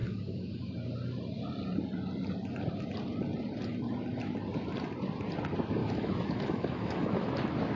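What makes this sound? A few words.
wind noise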